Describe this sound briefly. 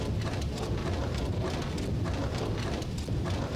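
Rain pattering on a car windshield while the wipers sweep, heard from inside the car: a dense patter of small clicks over a steady low rumble.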